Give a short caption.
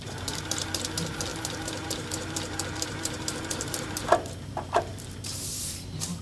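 Free-motion quilting machine running with an unthreaded needle, punching rapidly and evenly through quilting paper: a steady motor hum under a fast run of needle ticks.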